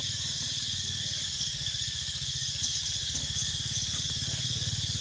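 A small engine running steadily with a fast, even low throb that swells slightly near the end, over a steady high drone of insects and a few short high chirps.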